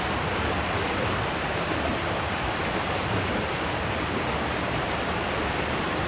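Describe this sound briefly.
Waterfall: a steady, unbroken rush of falling water.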